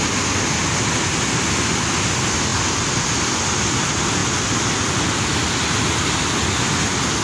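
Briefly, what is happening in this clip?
White water of the Chalakudy River rushing steadily over rock rapids, an even, unbroken noise.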